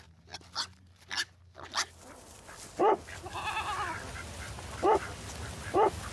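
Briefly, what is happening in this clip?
Pigs grunting and squealing in irregular bursts.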